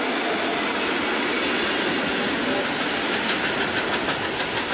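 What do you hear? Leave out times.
EP2D electric multiple unit sounding its horn in greeting.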